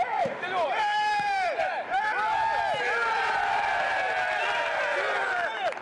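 A group of footballers shouting, cheering and laughing together, many voices overlapping, with long drawn-out calls in the second half. It is the squad's reaction as a rondo's pass count reaches fifteen.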